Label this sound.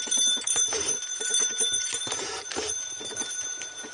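sleigh bells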